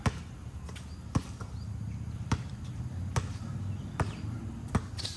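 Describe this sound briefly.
Basketball being dribbled on a court.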